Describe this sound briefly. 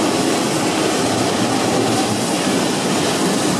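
Steam-hauled heritage passenger trains running on rails: wheels clattering over the track.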